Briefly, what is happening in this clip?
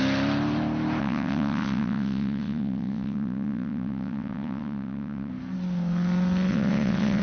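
Comp safari off-road race car engine revving hard as it is driven across a rough field.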